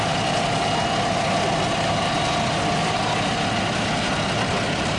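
Several diesel tractor engines idling together, a steady drone that does not change.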